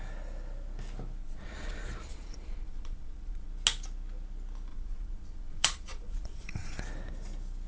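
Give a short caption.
Flush sprue cutters snipping plastic model-kit parts off their sprue.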